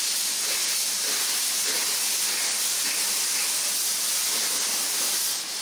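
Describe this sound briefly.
Fiber laser cutting machine cutting thin sheet metal in flying-cut mode: a steady, loud hiss of assist gas at the cutting head.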